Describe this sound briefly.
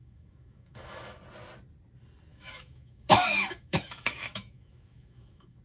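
A person coughing.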